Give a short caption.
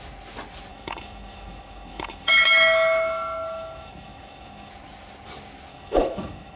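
Hand-sanding of the filled rear body panel of a car, with steady rubbing strokes throughout.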